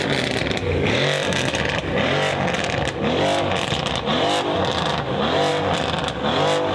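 Mercedes-AMG C63 S Estate's twin-turbo V8, with decat downpipes and a titanium iPE exhaust, revved in repeated blips about once a second, each rising and falling in pitch, with sharp cracks between the revs.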